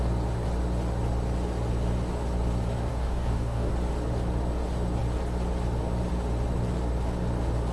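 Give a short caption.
Steady low hum with a faint hiss: room tone with no other sound.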